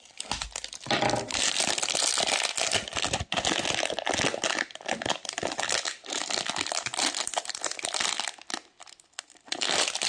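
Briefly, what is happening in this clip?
Clear plastic shrink wrap being torn and peeled off a cardboard box, crinkling loudly in two long stretches.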